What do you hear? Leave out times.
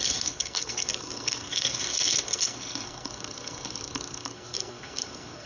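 Vintage Marx tin-plate toy electric train running on its track.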